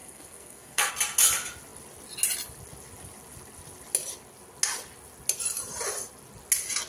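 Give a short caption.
Steel ladle stirring cluster beans in a metal kadhai, with repeated scrapes and clinks of metal on metal over a low sizzle of the simmering beans.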